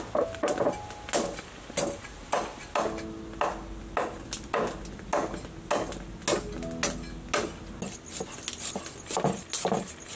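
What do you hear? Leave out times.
Cleaver chopping raw meat on a wooden chopping board.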